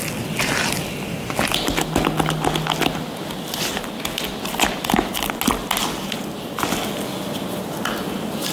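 Spatula mixing thick coffee topping batter in a glass bowl: short scrapes and sharp taps against the glass, in two quick flurries about one and a half and four and a half seconds in, with a few single taps later.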